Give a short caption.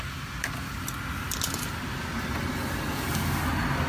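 Wires being snipped with cutters.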